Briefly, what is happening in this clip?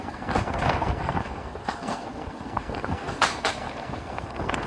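Passenger train running at speed, its carriage wheels clattering over rail joints and points in sharp, irregular clicks above a steady rush of running and wind noise, heard from an open carriage window.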